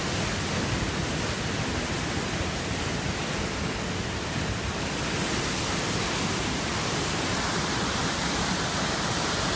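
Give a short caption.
Water released from a dam's outlet tunnel rushing and churning down a concrete tailrace channel, a steady rushing noise that swells a little now and then.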